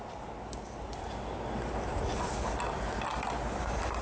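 Soft handling noise of plastic parts: a hologram projector's black plastic base being flipped over and set down on its clear plastic pyramid, with a few light clicks in the second half.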